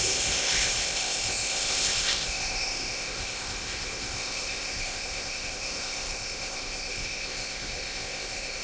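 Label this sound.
wood lathe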